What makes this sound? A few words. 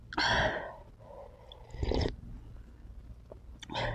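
slurping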